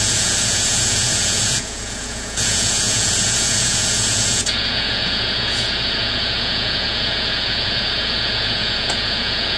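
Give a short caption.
Wide-FM receiver static from an SDRplay software-defined radio tuned to the 2-metre APRS frequency with no signal present: a steady open-squelch hiss.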